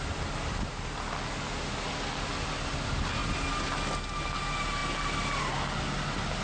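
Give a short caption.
Steady low hum of an idling car engine, with faint high whistling tones coming and going and a few light clicks.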